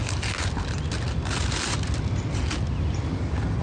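Plastic grafting film crinkling and rustling in the hands as a strip is cut and handled for wrapping a graft, a few short faint crinkles with the loudest about halfway through.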